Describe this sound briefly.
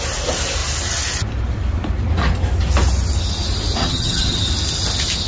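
Garden hose spray nozzle spraying water onto a van's side windows and metal body, a steady hiss.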